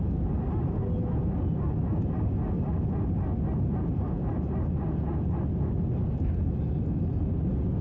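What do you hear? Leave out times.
Airbus A320-216's CFM56-5B turbofan engines running at climb thrust just after takeoff, heard inside the cabin as a steady low-pitched noise.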